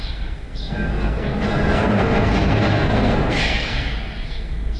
Berlin Bürknerstr., backyard window - backyard ambience /w deconstruction
backyard ambience, sound of debris falling down, construction works
(raspberry pi zero, IQAudio zero, Primo EM172 AB)